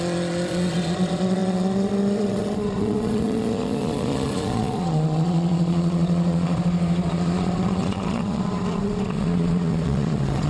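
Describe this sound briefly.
Race car engine heard from inside the stripped cabin, running hard under load.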